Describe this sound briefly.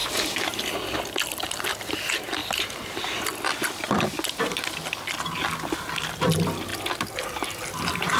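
Close-miked eating: chewing and slurping of spicy stir-fried webfoot octopus, with spoons clinking and scraping against stainless steel bowls, many short clinks throughout.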